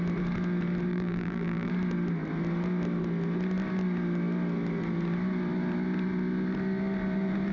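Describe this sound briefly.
Winged dirt sprint car's V8 engine at racing speed, heard from on board the car.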